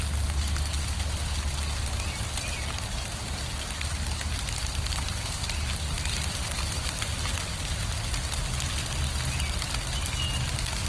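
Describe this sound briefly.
Steady rain falling on leaves and the ground, an even hiss with scattered fine drip ticks, over a steady low rumble.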